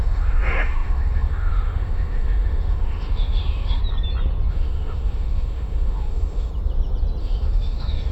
My Home Place, Rifle Range Road + Avon Rd, Kidderminster, Worcestershire, UK - Worcestershire Morning
Recorded in my back garden in Malvern but dedicated to this spot. This was outside the prefab I lived in as a child and where I played in the road with my pals. 70 years ago and hardly any cars meant ball games could be enjoyed and siting on the kerb with feet in the gutter was a pleasure. Once I rode down Rifle Range Road on my bike turned right into Avon Road hit the kerb and sailed clean across the footpath into our garden fence which bounced me safely to a stop.
England, United Kingdom, 18 April